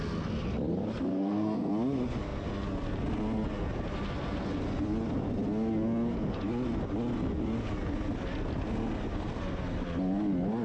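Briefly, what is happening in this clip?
Yamaha YZ125X's 125cc two-stroke single-cylinder engine being ridden hard, its pitch climbing under throttle and dropping again and again.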